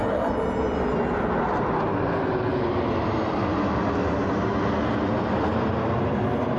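A formation of fighter jets passing overhead: a loud, steady jet-engine roar whose pitch slowly falls as the aircraft go by.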